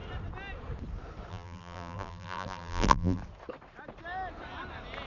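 Players' voices calling and chatting across an open cricket ground, with low wind rumble on the microphone. A single sharp knock about two and a half seconds in is the loudest sound.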